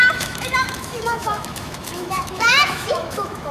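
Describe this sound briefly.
Young children shouting and squealing high-pitched calls while playing.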